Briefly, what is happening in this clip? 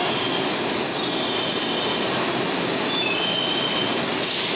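Train noise at a station platform: a steady rumble with short high-pitched wheel squeals and a few brief hisses.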